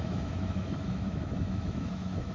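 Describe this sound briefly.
Kubota DC70 rice combine harvester running under load as it cuts and threshes rice.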